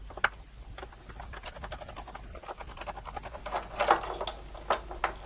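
Screwdriver turning out the screw of a metal clamp bracket that holds a CRT drive board, with light metal clicks and scrapes, more of them in the last couple of seconds.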